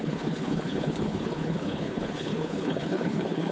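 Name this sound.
RC truck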